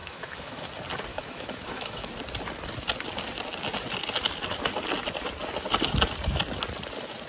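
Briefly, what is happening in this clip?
Wheelchair rolling over a dirt track strewn with dry leaves: irregular crunching and rattling clicks from the wheels and frame.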